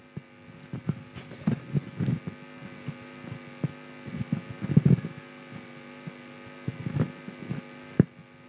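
Steady electrical hum of several tones on a live microphone and PA line, with soft low thumps scattered through it, typical of a handheld microphone being carried. The hum cuts off with a click about seven and a half seconds in.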